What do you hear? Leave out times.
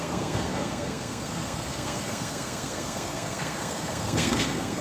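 Steady hiss of hot oil as puris deep-fry in an iron kadai.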